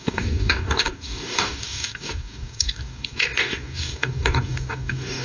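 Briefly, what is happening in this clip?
Scattered sharp metallic clicks and clinks of a hand tool with a socket extension turning bolts into the V-belt pulley on a Cummins accessory drive.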